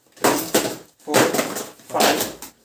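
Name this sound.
voice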